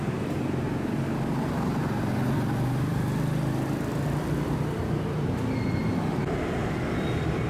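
Steady street traffic noise from passing road vehicles, with a low engine hum. A brief steady tone sounds near the end.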